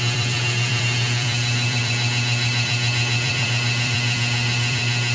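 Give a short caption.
Steady low electrical hum with faint, steady high whines above it, unchanging throughout.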